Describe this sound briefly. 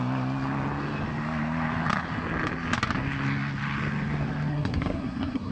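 Rally car engines driven hard, one car after another, revving up through the gears in stepped rises of pitch.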